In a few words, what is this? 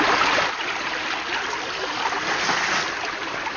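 stream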